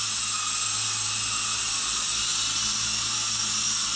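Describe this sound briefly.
Four-channel toy RC helicopter in flight: a steady electric-motor whir and rotor hiss with a faint low hum.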